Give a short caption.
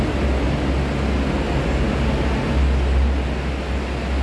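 Steady low rumble and hum of a long escalator running, mixed with traffic noise.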